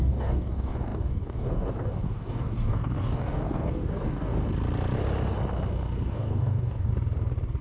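Motorcycle being ridden, its engine running under a steady rush of noise.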